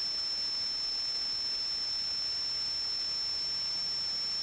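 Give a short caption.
Steady high-pitched electrical whine over a constant hiss.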